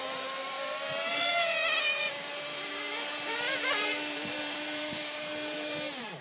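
Several 1/10-scale on-road RC racing cars running laps, their motors whining and rising and falling in pitch as they accelerate and pass. The sound is loudest about a second in and drops off sharply near the end.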